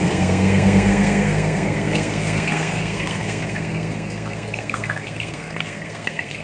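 Canned-fruit juice pouring from a glass bowl into a plastic tub. The stream is strongest about half a second in and thins toward a trickle near the end.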